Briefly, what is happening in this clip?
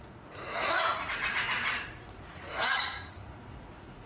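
Parrots squawking and calling over and over.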